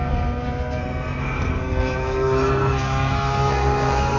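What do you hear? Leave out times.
Radio-controlled model airplane's engine running steadily as the plane flies.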